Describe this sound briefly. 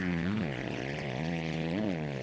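Motocross bike engines revving hard, pitch rising and falling with each throttle burst and gear change.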